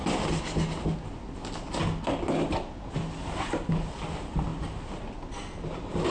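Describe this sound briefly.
Cardboard shipping box being handled while its packing tape is cut with scissors: irregular rustles, scrapes and knocks.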